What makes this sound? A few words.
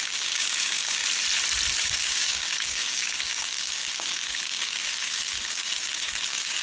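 frying fish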